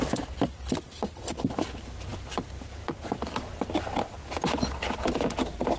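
Irregular small plastic clicks and taps as a blower motor resistor and its wiring connector are handled, over a low steady hum.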